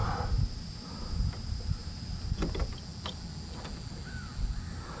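Light knocks and clicks of a flat-screen TV's plastic case and power cord being handled, over low wind rumble on the microphone. A short bird call comes about four seconds in.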